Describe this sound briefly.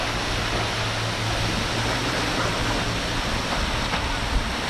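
Rough surf and boat spray hissing, with the twin outboard engines of centre-console boats running underneath, their drone rising and falling as the boats power through the waves.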